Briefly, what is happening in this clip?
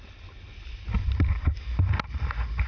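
Wind buffeting a GoPro's microphone while kitesurfing over chop.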